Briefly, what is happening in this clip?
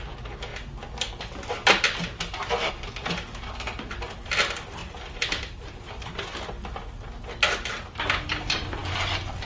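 Irregular clicks, taps and knocks of hands handling a wiring harness and tools, over a low steady hum.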